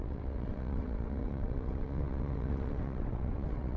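Wind rushing over the microphone of a moving motorcycle, a steady dense rumble, with the BMW G310GS's single-cylinder engine humming faintly underneath at a steady cruise.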